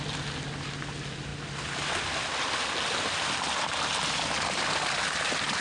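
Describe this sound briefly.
Bentley Bentayga SUV driving off-road.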